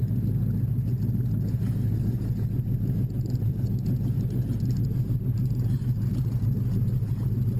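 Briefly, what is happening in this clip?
Boat engine running steadily, heard as a low, even rumble through the boat.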